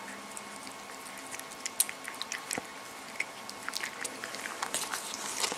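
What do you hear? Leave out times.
Cat eating a treat from a person's fingers.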